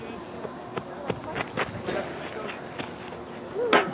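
Baseball field ambience: distant voices of players and spectators with scattered short knocks and clicks, and one louder sharp crack near the end.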